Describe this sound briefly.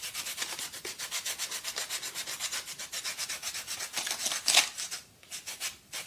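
A lemon grated on a fine rasp grater to take off the zest.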